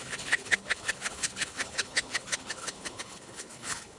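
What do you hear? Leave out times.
Kitchen knife chopping onion on a plastic cutting board.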